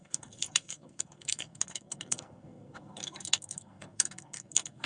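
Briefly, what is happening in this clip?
Lego Duplo plastic bricks and animal figures clicking and clattering as they are handled, snapped together and stacked on a curved rocker base: many sharp clicks at an uneven pace.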